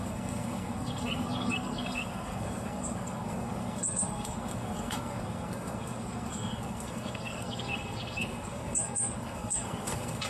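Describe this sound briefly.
Songbirds singing.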